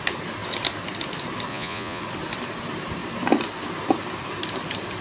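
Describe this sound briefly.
Chocolate bar wrapper crinkling, with scattered small clicks and taps as squares of milk chocolate are handled and broken on a tabletop, and a few sharper snaps.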